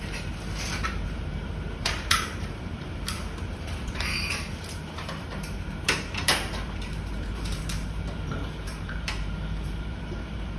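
Scattered light metallic clicks, knocks and a short scrape from hands working parts and fittings inside an opened gas stove's sheet-metal chassis, the sharpest a little after two seconds in and around six seconds in, over a steady low hum.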